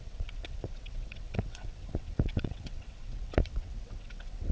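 Muffled sound heard by an underwater camera in a stream: a steady low rumble of current, with irregular clicks and knocks throughout and a stronger knock about three and a half seconds in.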